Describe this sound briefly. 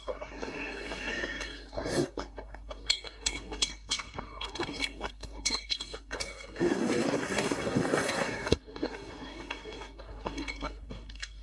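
Close-up eating sounds: noodles in sauce being slurped and chewed with wet mouth noises, and chopsticks clicking against a ceramic plate.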